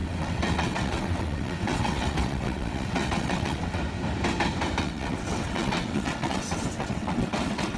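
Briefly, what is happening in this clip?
Coal freight train's wagons rolling past at speed, wheels clattering over the rail joints in a repeated rhythm with intermittent high wheel squeal.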